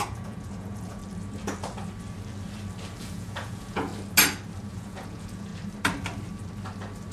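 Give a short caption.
Metal spoon scraping and clinking against a stainless steel frying pan as a thickening cream sauce is stirred.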